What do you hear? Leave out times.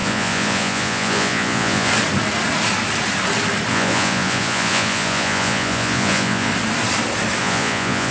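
An engine running steadily, with scattered knocks and clatter from construction work over it.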